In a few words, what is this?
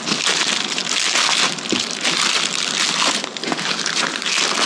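footsteps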